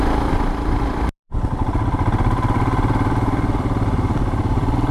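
Royal Enfield Himalayan's single-cylinder engine running steadily at riding speed, with a rapid low pulse of firing strokes. The sound drops out completely for a fraction of a second a little over a second in.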